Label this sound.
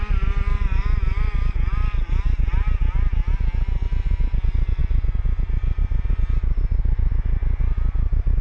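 RC car engine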